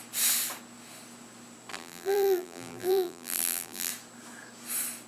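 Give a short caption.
Quick nasal sniffs in three pairs, a playful sniffle.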